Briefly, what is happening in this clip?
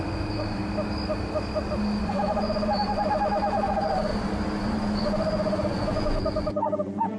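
Night ambience of an owl calling in runs of quick, evenly repeated short notes over a steady high whine.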